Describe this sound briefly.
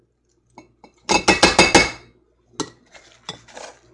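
A measuring cup clinking against glass quart canning jars as chopped peppers are tipped and tapped into each jar.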